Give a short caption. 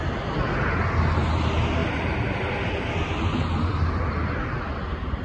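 A passing vehicle.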